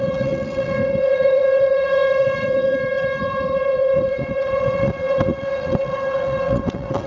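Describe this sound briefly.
Outdoor tornado warning siren sounding one long wail at a steady pitch.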